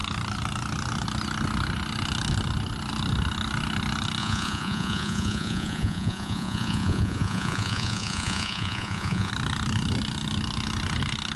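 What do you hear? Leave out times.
Diesel locomotive engine running steadily as the train approaches along the line.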